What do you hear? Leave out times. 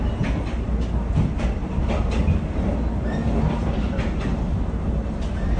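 Passenger train coach in motion, heard from inside: a steady low rumble from the wheels on the track, with irregular clacks and knocks as the wheels pass over rail joints.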